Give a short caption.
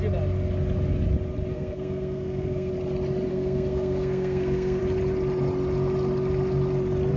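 A boat's motor running steadily.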